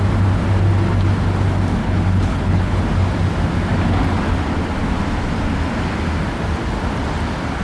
Muhlenberg College Hillel, West Chew Street, Allentown, PA, USA - Muhlenberg College Campus Security Office (Outside)
Recorded right outside the Campus Security Office at Muhlenberg college.